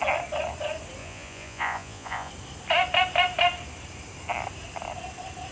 青蛙ㄚ 婆的家, Puli Township - Frog chirping
Frog calls, Small ecological pool
Zoom H2n MS+XY